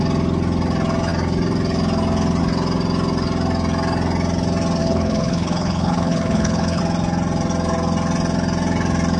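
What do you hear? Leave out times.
Motorised outrigger boat (bangka) engine running steadily at an even pitch.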